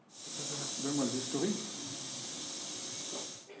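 A loud, steady hiss that starts suddenly just after the beginning and cuts off shortly before the end, with faint voices underneath.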